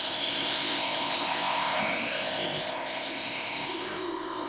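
Vintage two-stroke racing snowmobiles running hard at high revs as a pack of sleds goes by, their engine note falling slowly in pitch, with a hiss of track and snow spray.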